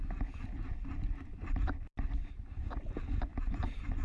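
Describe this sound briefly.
Wind buffeting the microphone and choppy sea slapping against the hull of a drifting jet ski, with irregular sharp clicks and knocks while a jigging reel is worked.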